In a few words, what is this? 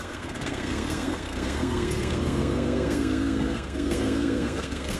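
dirt bike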